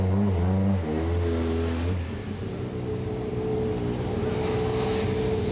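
Volkswagen hillclimb race car's engine running at low revs, blipped up and down a few times in the first two seconds, then held steady.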